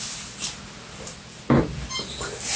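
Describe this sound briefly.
Workbench handling noises.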